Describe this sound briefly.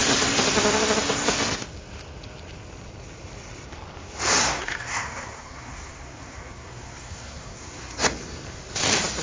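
Ground fountain firework (a Keller 'Zauberbox') spraying sparks with a loud hiss that comes in several phases.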